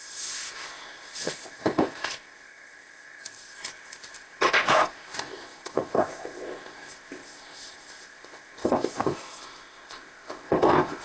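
Stiff cardboard product boxes being handled on a desk: a soft rub of cardboard at the start, then scattered taps and knocks as the boxes are picked up, turned and set down, the loudest near the end.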